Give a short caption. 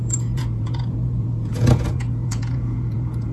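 DJI Air 2S drone powering on: a few light clicks.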